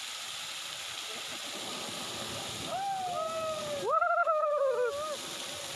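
Steady rush of a waterfall. About halfway through, a few high-pitched voices call out over it, overlapping, for about two seconds.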